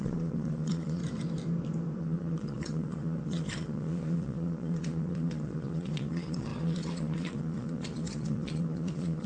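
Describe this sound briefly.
Small, irregular clicks and taps of a small FPV drone's parts being handled and worked on with a hand tool, over a steady low hum.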